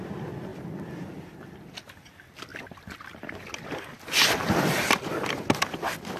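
Water sloshing and splashing against an inflatable boat under way on a river, with sharper splashes and slaps about four seconds in.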